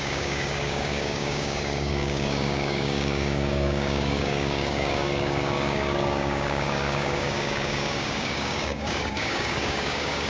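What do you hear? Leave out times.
Tractor diesel engine running hard and steady.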